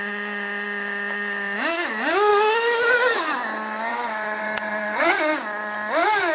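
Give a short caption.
Traxxas Revo RC monster truck's 2.5 cc nitro engine revving up and down in quick throttle bursts.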